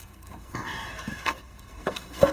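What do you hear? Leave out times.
Footsteps walking outdoors.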